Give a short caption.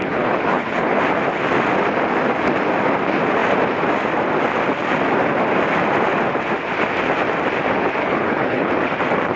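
Steady rush of wind on the microphone of a mountain bike being ridden, with faint rattles and knocks from the bike over rough trail.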